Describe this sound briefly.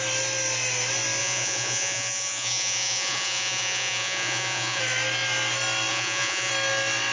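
Table saw running and ripping through a thick wooden block.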